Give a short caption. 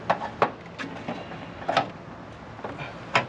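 Car air-intake parts being handled and fitted back into place: a string of sharp, irregularly spaced knocks and clicks.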